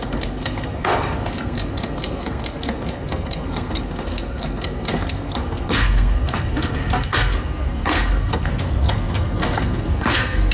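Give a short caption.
Hydraulic bottle jack being pumped by hand.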